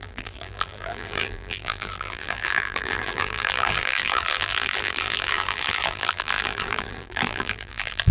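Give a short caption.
Cardboard box and plastic blister packaging of a yo-yo being handled and pulled open by hand.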